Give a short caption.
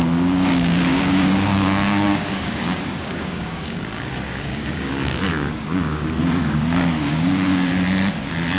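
Several motocross bikes revving hard and easing off as they ride and jump, their engine notes overlapping and rising and falling in pitch.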